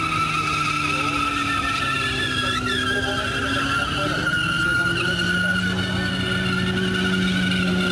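A hatchback doing a burnout: the engine is held at high revs while the front tyres spin in place and squeal steadily, and the engine note rises a little about halfway through.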